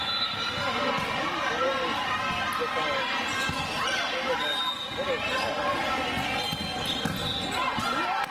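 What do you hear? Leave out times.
Indoor volleyball play: the ball being struck and landing in repeated slaps and thuds on the hard court. Players and spectators call out and chatter over it throughout.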